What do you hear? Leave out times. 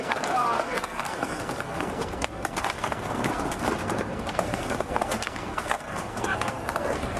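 Skateboards on tiled pavement: wheels rolling, tails popping and boards landing and clattering during flatground tricks, as a series of sharp clacks all through, with onlookers talking and shouting over them.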